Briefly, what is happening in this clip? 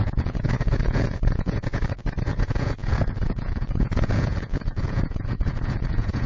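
Motorcycle engine running under way, heavily buffeted by wind on the microphone.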